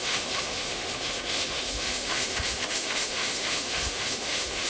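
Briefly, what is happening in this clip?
High-velocity dog dryer running with a steady motor hum, blowing air over a Great Pyrenees' coat.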